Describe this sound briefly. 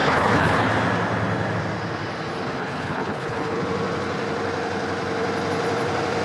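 Trucks driving past one after another.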